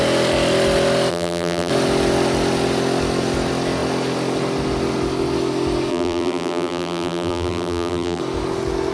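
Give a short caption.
Small outboard motor opened up sharply from a standstill.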